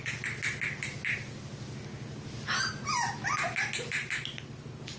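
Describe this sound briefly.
Young puppies yapping and barking at play in quick runs of short, high yaps.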